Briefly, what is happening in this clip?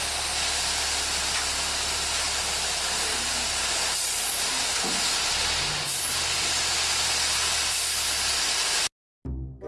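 Diesel engine of a ready-mix concrete truck running steadily during a pour, a constant low hum under a wide rushing noise.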